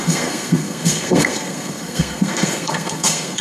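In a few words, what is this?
ratchet wrench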